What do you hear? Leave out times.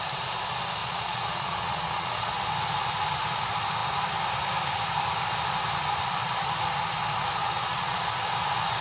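Air ambulance helicopter's turbine engines running: a loud, steady whine made of several tones over a rushing noise.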